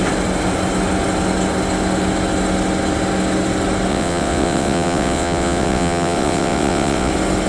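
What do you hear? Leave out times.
Steady mechanical hum inside a Singapore MRT train car standing at a station with its doors open, made of several held tones over an even rushing background.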